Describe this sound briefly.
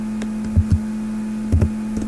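Computer keyboard typing: irregular runs of keystrokes with short pauses between them, over a steady low hum.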